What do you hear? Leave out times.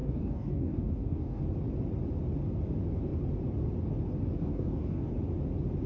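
Steady cabin roar of an Airbus A321neo in its climb after takeoff: engine and airflow noise heard from a window seat over the wing.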